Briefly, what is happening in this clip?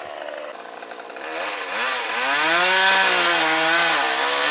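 Two-stroke chainsaw cutting through a tree trunk at high revs, its pitch sagging and recovering as the chain bogs in the wood. It drops away several times between cuts.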